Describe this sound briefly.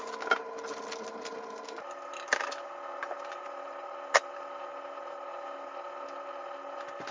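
Kitchen handling sounds: hands scattering spinach, green pepper and grated cheese into a pastry-lined tart tin, with a few sharp taps.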